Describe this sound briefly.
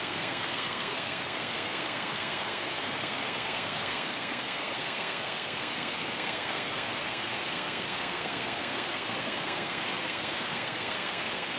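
Hailstones falling and pattering on a paved street in a dense, steady hiss.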